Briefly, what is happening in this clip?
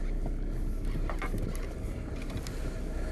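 Steady low rumble on the deck of a sportfishing boat at sea, with wind on the microphone and scattered sharp clicks and knocks over it.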